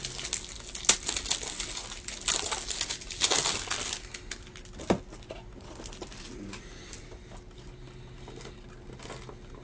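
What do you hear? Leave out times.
Trading cards and their plastic packaging being handled.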